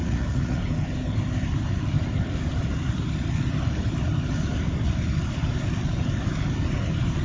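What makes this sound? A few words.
ship engine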